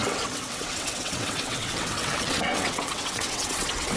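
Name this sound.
frying pan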